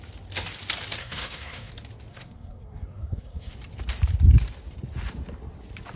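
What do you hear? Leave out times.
Dry, withered bottle gourd vines being cut with pruning shears and pulled off a wire trellis: brittle leaves and stems crinkle and crackle, with scattered sharp clicks.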